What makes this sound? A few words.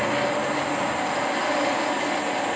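lathe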